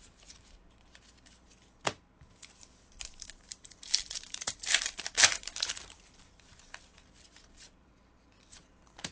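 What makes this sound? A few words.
card pack wrapper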